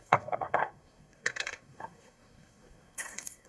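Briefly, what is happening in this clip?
Irregular clinks and knocks of metal kitchenware: pots, lids and utensils being handled, a dozen or so separate short strikes.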